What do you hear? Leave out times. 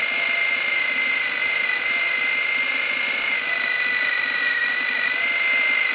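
A 1 hp electric drill driving a homemade belt-driven wood lathe, running with a loud, high whine as the ash blank spins.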